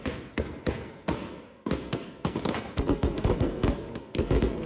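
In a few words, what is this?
fireworks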